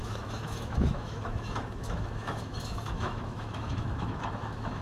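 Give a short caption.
Outdoor ambience at a harbour dredging site: a steady low machinery hum under a rumbling noise.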